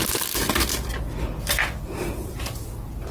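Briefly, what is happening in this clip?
Self-adhesive contact paper being peeled from its backing and handled.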